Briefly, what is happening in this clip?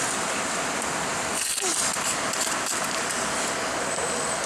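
Outdoor town background noise: a steady hum, likely distant traffic.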